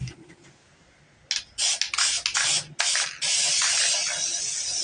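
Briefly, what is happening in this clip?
Aerosol spray paint can hissing in bursts.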